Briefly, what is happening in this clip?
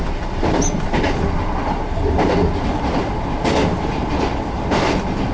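Hankyu 9000 series electric train running at speed, heard from inside the car.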